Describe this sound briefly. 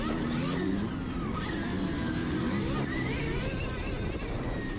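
Stark Varg electric motocross bike's motor whining, its pitch rising and falling with the throttle, under heavy wind noise on the rider's helmet-camera microphone.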